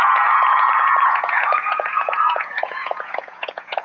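Studio audience applauding and cheering, with high-pitched cheering voices over dense clapping; the cheering fades after about a second and a half and the clapping thins out toward the end.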